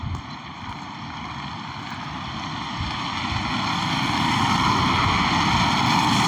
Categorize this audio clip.
Sound effects > Vehicles